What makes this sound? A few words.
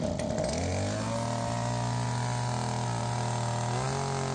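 brush cutter engine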